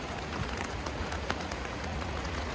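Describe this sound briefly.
Steady rain falling, with many single drops ticking sharply close to the microphone.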